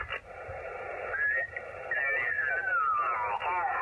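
Lower-sideband voice from a Yaesu FT-897 transceiver receiving on the 40 m band, sliding in pitch as the tuning knob is turned across a station. There is a short dip shortly after the start, and the voice glides steadily downward in the second half.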